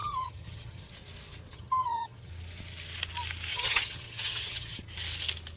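Baby macaque giving short, high squeaky calls, two clear ones near the start that each fall in pitch and fainter ones later. Rustling of dry leaves and bamboo in the middle as it scrambles into the bamboo.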